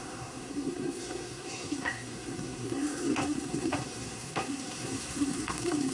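Chopped onions and garlic sizzling in hot oil in a frying pan while a spatula stirs them, scraping and tapping against the pan about half a dozen times.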